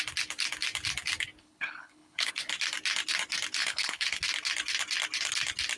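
Black Posca acrylic paint marker being primed to get the paint flowing: a fast, even run of clicks, several a second, with a short break about two seconds in.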